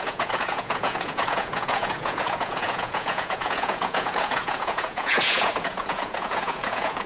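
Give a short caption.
Horse-drawn carriage on the move: a steady rattling noise.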